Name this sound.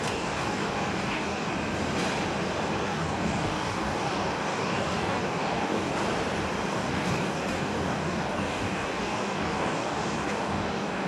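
jet engine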